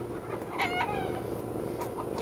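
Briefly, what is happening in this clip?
Chickens calling.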